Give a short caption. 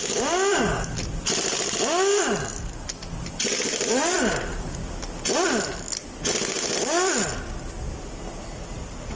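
Impact wrench undoing the camshaft cap bolts on a Toyota 2GR V6 cylinder head.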